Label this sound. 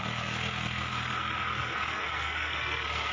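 vehicle engine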